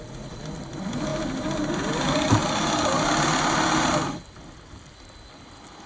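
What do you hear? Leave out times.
Electric motor and gear drivetrain of a 1/10 scale RC crawler whining as it is driven, the pitch rising and falling with the throttle.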